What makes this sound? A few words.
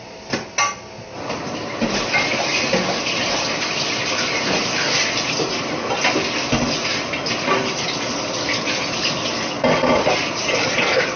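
frying pan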